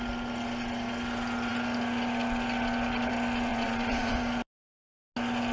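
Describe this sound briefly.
Benchtop mini metal lathe running with a steady motor and gear whine while turning a brake rotor hub.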